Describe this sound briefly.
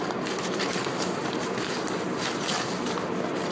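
A folded paper invoice being unfolded and handled.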